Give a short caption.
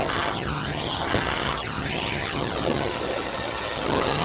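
Water from a garden hose spray nozzle hitting a car's roof, windows and windshield during a rinse: a steady hiss and splatter that shifts as the spray moves across the panels and glass.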